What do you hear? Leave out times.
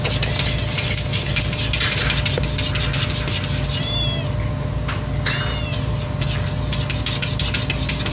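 Orange tabby kittens mewing, about half a dozen short high meows spread through, while their paws and claws tap and scratch at a glass pane in sharp clicks. A steady low hum sits underneath.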